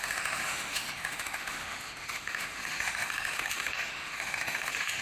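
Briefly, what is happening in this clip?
Long chains of dominoes toppling on a stone tile floor: a dense, continuous clatter of tiny clicks.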